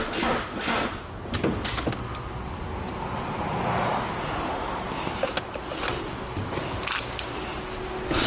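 Diesel car's starter motor cranking without the engine catching, with a few sharp clicks along the way: the battery is too flat to start it, and it will need a jump start.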